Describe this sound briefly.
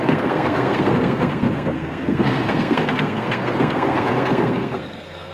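A load of blasted rock tipped from a dump truck, rattling and rumbling down the rockfill face of a dam.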